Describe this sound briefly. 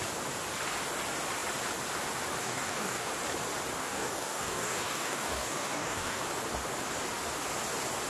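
Waterfall spilling over a concrete ledge into a bathing pool: a steady, unbroken rush of falling water.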